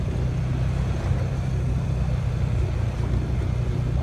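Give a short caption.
ATV engine running under load on a rough dirt trail.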